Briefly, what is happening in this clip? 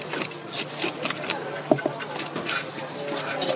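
A handheld fish scaler scrapes rapidly along a whole fish in quick, repeated strokes, rasping off large scales.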